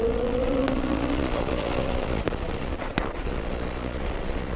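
Triumph Street Triple 765 RS's inline-three engine pulling under acceleration, its pitch rising over the first second and a half, then fading under a steady rush of wind on the microphone. A few sharp clicks in the middle.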